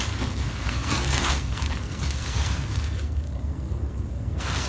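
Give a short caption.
Bubble wrap crinkling and rustling in irregular bursts as gloved hands unwrap it.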